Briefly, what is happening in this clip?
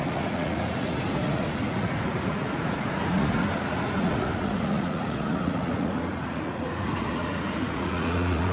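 Road traffic crossing a railway level crossing: cars driving slowly over the tracks with engine and tyre noise.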